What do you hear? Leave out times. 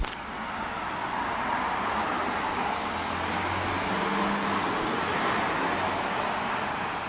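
A motor vehicle passing on the street.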